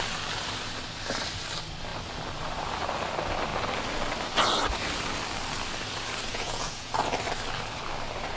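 Carpet extraction wand working a carpet: a steady rush of suction and water spray as the wand is drawn across the pile, with a brief louder hiss three times, a few seconds apart.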